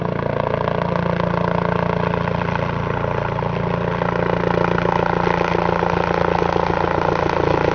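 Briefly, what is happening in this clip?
Bell 427 twin-turbine helicopter descending to land, its rotor and engine noise growing steadily louder as it comes down into a low hover.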